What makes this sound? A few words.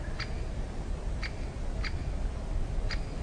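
woodpecker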